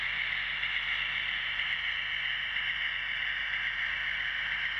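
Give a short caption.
OO gauge model train running steadily along the track, a continuous high whirring and rattling of motor and wheels on rail heard from on board.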